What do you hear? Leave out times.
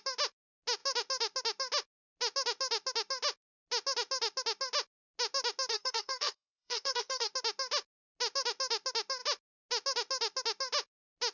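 A dog's squeaky toy squeezed over and over.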